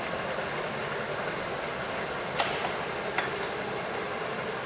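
Mori Seiki MH 2000G engine lathe running with its saddle power feed engaged, a steady mechanical whir of the drive and carriage feed. Two short clicks a little under a second apart past the middle, as the apron controls are handled.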